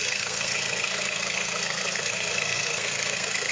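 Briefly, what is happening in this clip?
Engine of a modified off-road 4x4 running steadily at low revs as the vehicle crawls over roots and rocks.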